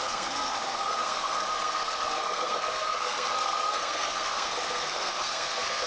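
Garden-scale model train running on its outdoor track: a steady, high-pitched whine from the motor over a continuous hiss and rumble of the wheels.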